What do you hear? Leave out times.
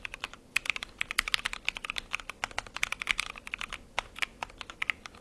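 Continuous typing on a Wonderland Alice-layout mechanical keyboard with lubed Gateron Yellow linear switches and MT3 Serika keycaps: a fast, even stream of key clacks, broken by a few brief pauses.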